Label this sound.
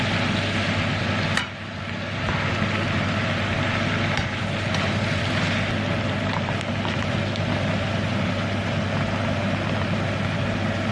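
frying food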